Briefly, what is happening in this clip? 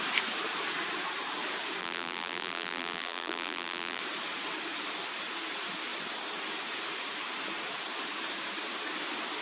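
Steady, even rushing background noise.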